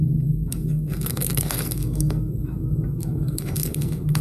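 Thin plastic film wrapper of an onigiri crinkling and tearing as it is opened by hand, in faint irregular crackles that bunch up a little over a second in and again near the end.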